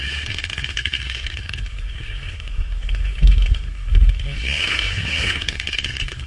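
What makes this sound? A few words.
motorcycle engine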